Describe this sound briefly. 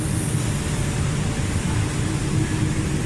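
Steady drone of woodworking-factory machinery: a constant low hum with several steady tones, and a few brief hisses now and then.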